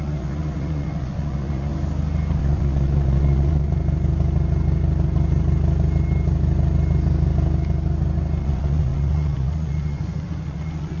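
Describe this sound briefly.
Subaru Impreza WRX STI (GDB) turbocharged EJ20 flat-four idling through an aftermarket muffler: a steady, low exhaust note.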